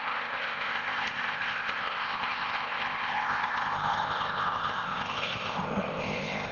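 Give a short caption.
LMS Jubilee class three-cylinder 4-6-0 steam locomotive 45690 Leander approaches and passes at speed, working a train. Its sound builds.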